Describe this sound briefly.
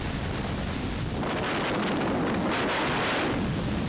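Loud, steady rush of freefall wind buffeting a helmet-mounted camera's microphone.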